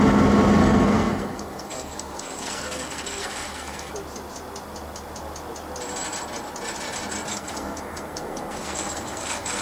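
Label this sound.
diesel locomotive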